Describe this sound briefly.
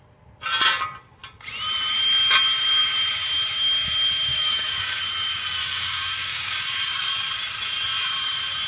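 Cordless drill spinning a wire brush against a rusty steel wheel rim, scouring off rust and scale: a steady high motor whine with a scratching hiss.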